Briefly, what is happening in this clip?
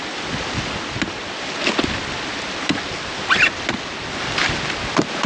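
Small hand axe chopping into the husk of a green coconut.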